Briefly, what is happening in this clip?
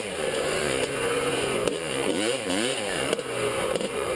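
1997 Suzuki RM250's two-stroke single-cylinder engine being ridden hard along a dirt trail, revving up and down over and over as the throttle is opened and closed, with quick rises and drops in pitch.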